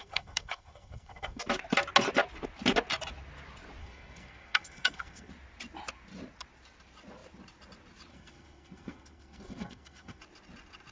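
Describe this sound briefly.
Scattered clicks and knocks as a washing-machine tub and its metal spider arm are handled.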